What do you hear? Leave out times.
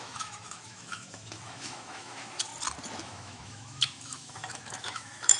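A person chewing and crunching ice close to the microphone, with small irregular crackling clicks.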